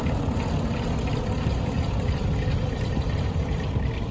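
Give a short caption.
A tractor-drawn trailed plough working through stubble: the tractor engine runs steadily under the noise of soil being cut and turned over.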